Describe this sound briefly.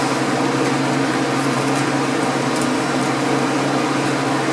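Steady hum of an electric fan running in a small room.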